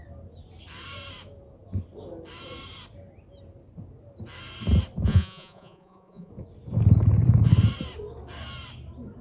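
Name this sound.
crow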